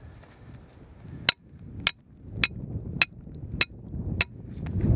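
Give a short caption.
A hammer driving a metal trap stake into the ground.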